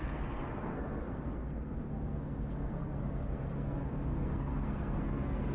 Lithuania, Utena, evening walk
walking through the city in the evening